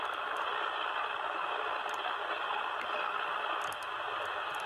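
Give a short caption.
CB transceiver receiving the 27 MHz band through its speaker: steady static and interference with faint, unintelligible voices of stations in it, while the dial is tuned across the band. The noise reducer does not clear the interference.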